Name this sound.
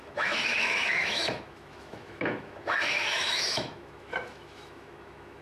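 wood rasping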